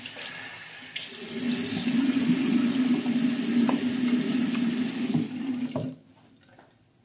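Water running from a bathroom sink tap and splashing as a face is rinsed of soap, with a steady low hum beneath it. It gets louder about a second in, and the tap is shut off about six seconds in.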